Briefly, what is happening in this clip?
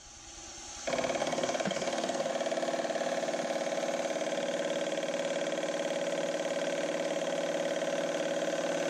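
Milling machine spindle running with a half-inch end mill cutting into an aluminum block: a loud, steady machining sound with a mix of held tones.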